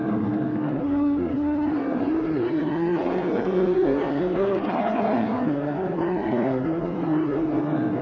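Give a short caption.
Pro Stock late-model race car's V8 engine heard from inside the cockpit at racing speed.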